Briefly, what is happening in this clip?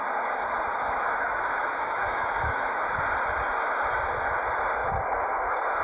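Steady rushing noise of a distant Airbus A350's Rolls-Royce Trent XWB jet engines on the takeoff roll, with irregular low thumps of wind buffeting the microphone.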